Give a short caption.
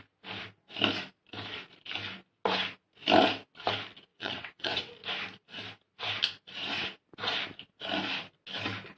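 A hand mixing a dry, crumbly filling of roasted mawa, coconut, sugar and nuts in a steel bowl.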